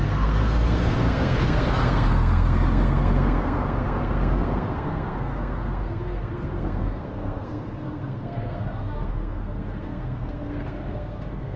Ascolto il tuo cuore, città. I listen to your heart, city. Chapter CLIX - No fever Saturday night in the time of COVID19: Soundwalk.
"No fever Saturday night in the time of COVID19": Soundwalk.
Chapter CLIX of Ascolto il tuo cuore, città. I listen to your heart, city
Saturday, February 27th, 2021. San Salvario district Turin, walking round San Salvario district, just after my first COVID-19 vaccine.
Three months and twenty days of new restrictive disposition due to the epidemic of COVID19.
Start at 9:54 p.m. end at 10:19 p.m. duration of recording 24’48”
The entire path is associated with a synchronized GPS track recorded in the (kmz, kml, gpx) files downloadable here:
Piemonte, Italia, 27 February 2021, 21:54